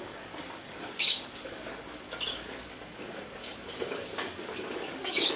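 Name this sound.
lovebird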